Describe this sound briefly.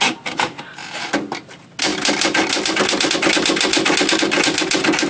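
Smith-Corona Classic 10 manual typewriter: a few scattered clicks as the paper is fed in.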